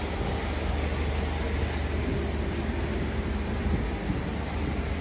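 Wind buffeting the microphone as a steady, uneven low rumble, with a faint steady hum underneath.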